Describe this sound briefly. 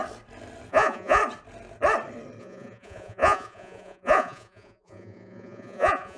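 Rajapalayam dog barking over and over, short sharp barks mostly in twos and threes.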